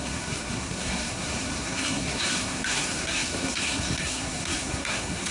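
Metal spatula scraping and knocking against a large iron wok as egg fried rice is stirred and sizzles. The knocks start about one and a half seconds in and come about two to three a second, over a steady low rumble.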